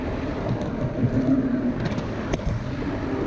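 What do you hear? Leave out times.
Wind rushing over the microphone of a moving bicycle, a steady low rush.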